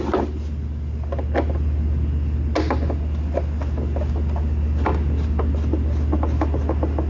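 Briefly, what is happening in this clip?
Scattered plastic clicks, knocks and scrapes as an e-bike battery pack is taken out, handled and its case screws are worked with a screwdriver.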